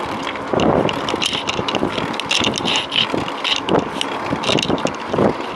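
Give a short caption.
Bicycle rolling along a paved path: a steady tyre-and-road noise with frequent irregular rattles and clicks.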